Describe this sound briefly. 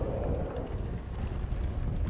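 Wind buffeting a GoPro Hero 7's microphone as a mountain bike rolls over dry dirt, with tyre noise and a few sharp knocks from the trail.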